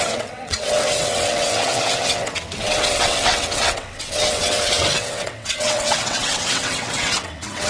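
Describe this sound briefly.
Electric AC-service jet pump running with a steady buzzing whine while its spray gun's thin high-pressure water jet hisses against a scooter's wheel and body.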